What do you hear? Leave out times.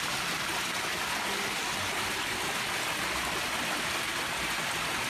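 Tiled courtyard fountain splashing steadily: water pouring from a lion-head spout and spilling in a thin sheet over a tiled ledge into a lower pool.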